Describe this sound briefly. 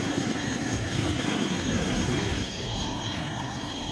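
Turboprop airliner engine running: a steady rushing noise with a thin high whine.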